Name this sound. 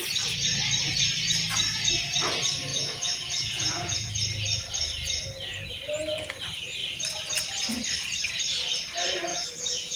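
bird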